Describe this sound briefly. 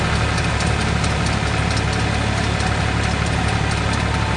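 Tractor engine running steadily, driving a stationary threshing machine by a long flat belt, with the thresher's steady clatter of straw and chaff being beaten out.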